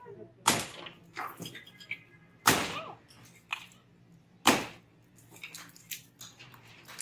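Hand hammer blows on concrete, three heavy strikes about two seconds apart, each ringing briefly, with lighter knocks and chips between them. Near the end, a longer rough scraping noise.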